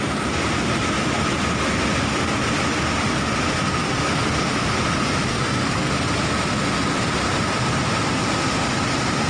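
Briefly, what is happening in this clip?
Waterfall water rushing steadily over rocks.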